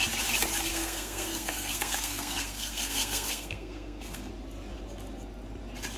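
Breadcrumbs rustling and scraping as a rice ball is rolled by hand through them in a plastic tray: a faint gritty scratching that dies down about three and a half seconds in, with a few light scrapes again near the end.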